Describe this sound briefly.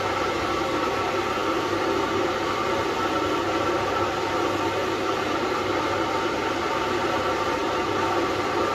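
Blow dryer running steadily, blowing air on a wet Yorkshire Terrier puppy's coat: an even rush of air over a motor hum.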